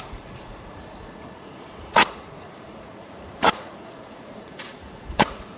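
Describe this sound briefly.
Cleaver chopping crispy roast pork on a chopping block: six sharp chops, the first two in quick succession.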